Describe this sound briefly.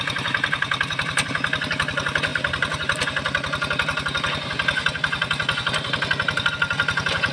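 Single-cylinder diesel engine of a two-wheel hand tractor running steadily under load as it pulls a plough through paddy mud, with a rapid, even chugging beat.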